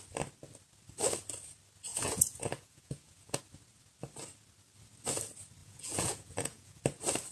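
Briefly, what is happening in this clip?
Cross-stitching by hand.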